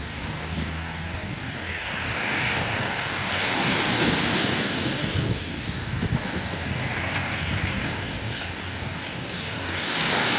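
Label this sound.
ocean waves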